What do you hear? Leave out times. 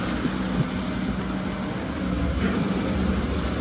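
Caterpillar 320D2 GC hydraulic excavator's diesel engine running as the machine swings and digs its bucket into wet mud.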